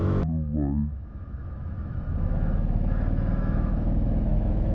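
Motorcycle riding along at speed, with the engine's steady drone under wind and road rush. A short rising glide comes just after a cut about half a second in.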